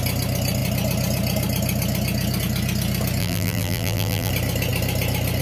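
Ford 8N tractor's four-cylinder flathead engine idling steadily.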